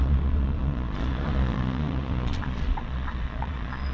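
Scania R580's V8 diesel engine running at low speed, heard from inside the cab as a steady low rumble with road noise.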